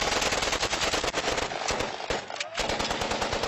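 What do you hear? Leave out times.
Automatic gunfire from Kalashnikov-pattern rifles fired into the air.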